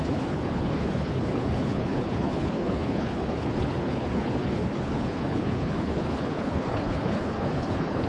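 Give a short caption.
Steady rushing noise of fast-flowing river water in the gorge, even and unbroken throughout.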